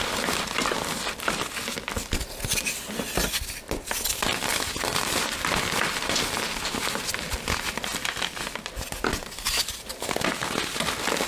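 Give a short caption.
Blocks of dyed gym chalk crushed and crumbled in bare hands: a dense, crisp crunching and crackling, with many sharp snaps as pieces break apart.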